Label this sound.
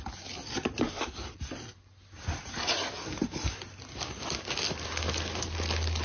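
plastic bag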